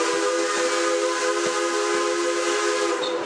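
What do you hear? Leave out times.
Steam locomotive No. 4's chime whistle, several notes sounding at once, blown in two long blasts, a short one and a final long one: the grade-crossing signal. Underneath, the steady rumble and clatter of the coach wheels on the rails.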